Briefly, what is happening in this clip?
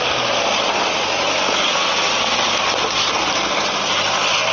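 Toyota Prado four-wheel drive's engine running steadily at low speed under load as it crawls up a rocky track, its tyres crunching over rock with a few short knocks.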